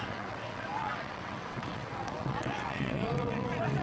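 Soccer players calling and shouting to each other across the pitch during play, the voices distant and indistinct, with one short sharp knock about two and a half seconds in.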